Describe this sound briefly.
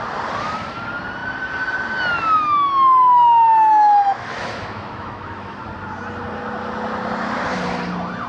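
Police car sirens sounding as a column of cruisers passes, overlapping one another.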